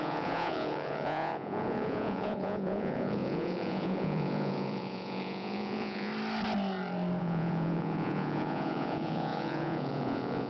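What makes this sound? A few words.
race car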